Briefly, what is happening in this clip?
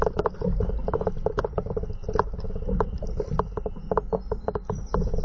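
Water lapping and splashing against a moving paddleboard, many quick irregular clicky slaps over a steady low rumble.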